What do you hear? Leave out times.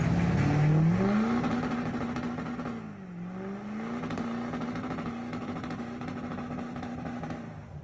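L5P Duramax diesel in a lifted GMC Sierra HD Denali doing a burnout, the rear tyre spinning and smoking.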